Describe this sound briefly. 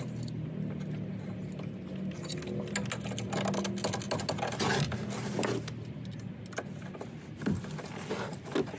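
Handling of tools and electrical parts while wiring a wall toggle switch: scattered clicks, knocks and metal jingles, with a few sharper knocks, over a steady low hum.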